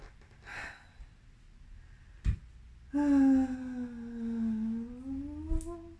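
A woman lets out one long voiced exhale of about three seconds, its pitch dipping and then rising at the end. A softer breath and a light knock come before it.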